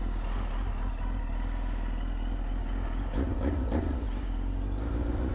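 2001 Suzuki GSX-R1000 K1's inline-four engine idling steadily through a Yoshimura aftermarket muffler.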